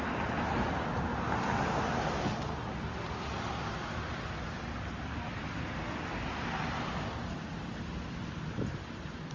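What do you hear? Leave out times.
Road traffic noise, steady engine and tyre sound from cars on the street, swelling a couple of times as vehicles go by, with wind on the microphone.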